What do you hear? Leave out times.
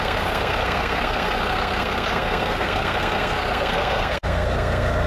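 A fire truck's engine idling steadily.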